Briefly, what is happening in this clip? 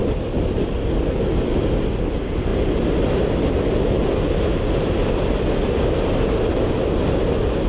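Wind buffeting the microphone of a camera on a road bicycle descending at speed: a steady, loud, low rush with no breaks.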